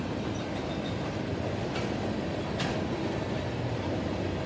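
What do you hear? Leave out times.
Freight train's tank cars, lumber flatcars and boxcars rolling past close by: a steady, loud rumble of steel wheels on the rails.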